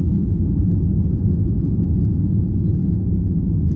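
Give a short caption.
Boeing 737-800 cabin noise during the climb after takeoff: a steady, loud, deep rumble of the CFM56-7B engines at climb power mixed with rushing airflow, heard from inside the cabin.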